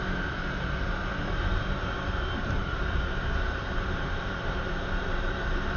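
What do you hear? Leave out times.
Can-Am Commander 1000's V-twin engine running steadily under way, with drivetrain and trail noise, heard from inside the cab behind a full windshield.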